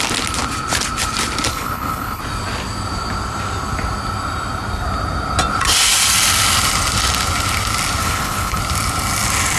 Sound effects > Objects / House appliances
Light Sizzle
sizzling in a pan. Iphone recording
Cooking, pan, stove, tortilla, water